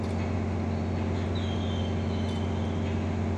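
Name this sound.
machinery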